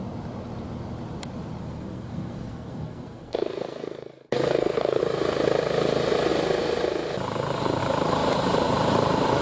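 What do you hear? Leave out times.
Eurocopter EC135 (Airbus H135) twin-turbine air ambulance helicopter running on the ground, a steady turbine and rotor hum with a few held tones.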